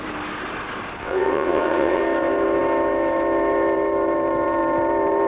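A railway whistle sounding one long, steady, many-toned blast that starts suddenly about a second in. Before it there is a quieter rushing noise from the locomotive.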